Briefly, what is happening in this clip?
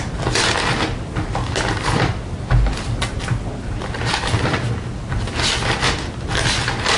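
Thin Bible pages being leafed through: a run of faint paper rustles and quick flicks as page after page turns.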